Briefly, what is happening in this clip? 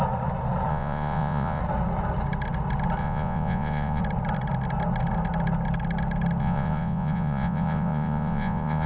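Engine of a 1950 Dodge pickup race truck running steadily at track speed, heard with rushing wind and a fast, light rattling throughout.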